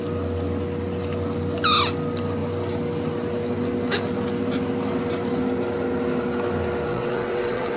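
A newborn Ragdoll kitten gives one short, high-pitched mew about one and a half seconds in, over a steady background hum.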